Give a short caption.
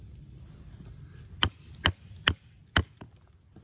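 Wooden mallet striking the spine of a homemade putty-knife blade, driving it through a green sapling to carve a stake point.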